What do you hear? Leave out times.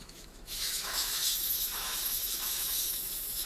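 Aerosol spray can with a straw nozzle hissing as it sprays into a motherboard CPU socket to clean it.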